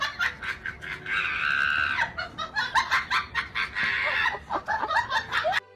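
Fast, choppy high cackling with a held scream about one and a half seconds in.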